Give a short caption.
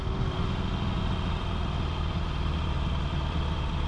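Harley-Davidson Sportster's air-cooled V-twin engine running steadily while the motorcycle cruises at road speed.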